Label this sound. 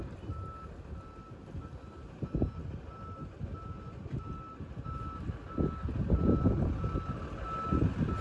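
reversing alarm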